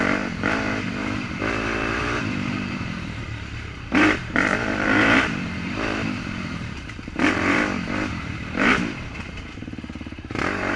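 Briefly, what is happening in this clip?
KTM dirt bike engine revving up and down under the rider's throttle, its pitch rising and falling.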